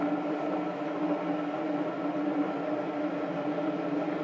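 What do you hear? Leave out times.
Philips Senseo coffee maker humming steadily while it heats its water before brewing, with no coffee yet running into the glass.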